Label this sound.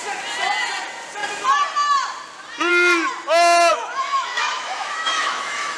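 shouting, whistle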